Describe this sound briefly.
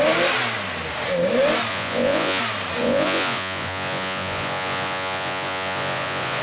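Cadillac 4.9 L V8 engine revved in two runs of quick throttle blips, each settling back to a steady idle.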